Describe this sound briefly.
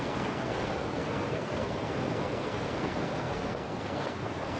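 Whitewater rapid on a mountain river, the water rushing and churning in a steady, loud roar.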